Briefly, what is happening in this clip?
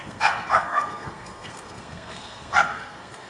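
Two German Shepherd puppies play-fighting.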